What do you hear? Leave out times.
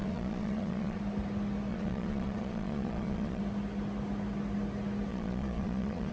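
Funicular car of the Niagara Falls Incline Railway running along its track, heard from inside the cabin: a steady low rumble with a constant hum that holds one pitch throughout.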